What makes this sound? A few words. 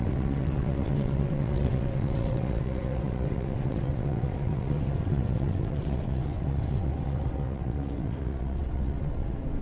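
bus engine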